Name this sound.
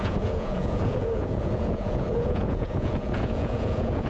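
jet boat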